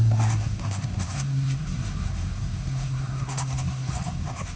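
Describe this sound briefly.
Pencil writing on a paper worksheet: a run of faint, short scratching strokes as a few words are written, over a low steady hum.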